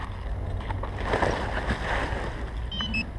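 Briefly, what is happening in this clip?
Hand digging in soil and dry leaf litter: scraping and rustling as a small digging tool works the hole.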